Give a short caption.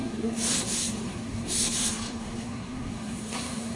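A series of short scratchy rustles on a woven plastic floor mat as a kitten moves about on it.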